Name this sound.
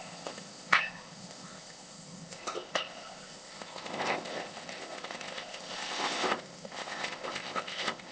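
chopping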